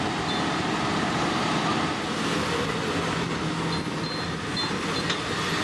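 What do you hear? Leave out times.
Kobelco SK350 NLC crawler excavator running with a steady engine hum.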